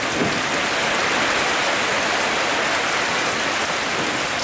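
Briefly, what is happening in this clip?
Heavy thunderstorm rain driven by strong wind, a steady dense rushing noise.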